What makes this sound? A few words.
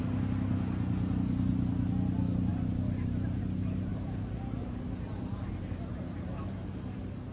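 vehicle engine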